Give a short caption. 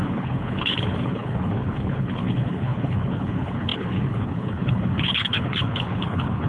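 Steady low background rumble picked up by a mobile phone's built-in microphone.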